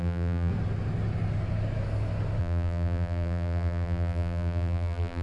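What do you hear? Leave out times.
Chrysler 300C engine idling steadily at about 700 rpm in Park, heard from inside the cabin.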